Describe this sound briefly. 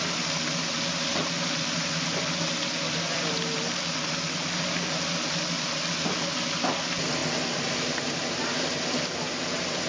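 Steady mechanical hum with a constant hiss over it from the fish-grilling stall's equipment, with a few light clicks and knocks.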